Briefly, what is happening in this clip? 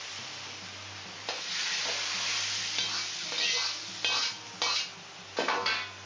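Hot wok sizzling as stir-fried bok choy and its juices are tipped out and pushed into a colander to drain, over a steady low hum.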